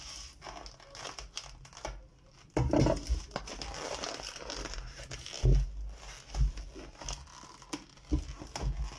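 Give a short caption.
Plastic cling film crinkling and tearing as it is pulled off a tray of bell peppers.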